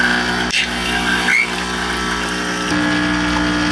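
Single-serve coffee machine brewing: its pump hums steadily as coffee streams into the mug, the hum changing tone about three seconds in.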